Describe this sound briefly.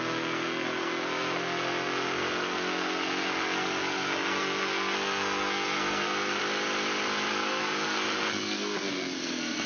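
LS2 6.0-litre V8 of a Corvette with Borla exhaust running under load on a chassis dyno.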